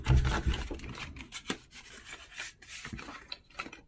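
Hands rummaging through cardboard watch boxes and their inserts: scattered rubbing and scraping of card with light taps and clicks.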